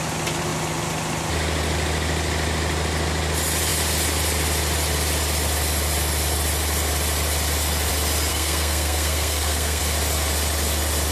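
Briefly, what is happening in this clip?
Sawmill band saw's drive engine running steadily.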